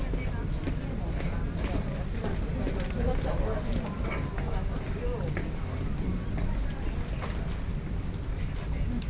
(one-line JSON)
{"title": "Mackay Memorial Hospital, Taipei City - Collar counter drugs", "date": "2014-01-20 17:09:00", "description": "In the hospital, Collar counter drugs, Binaural recordings, Zoom H4n+ Soundman OKM II", "latitude": "25.06", "longitude": "121.52", "timezone": "Asia/Taipei"}